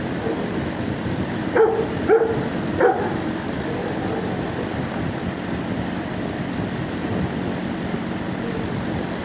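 Three short dog barks in quick succession, about a second and a half apart in all, over a steady background noise in a shelter kennel.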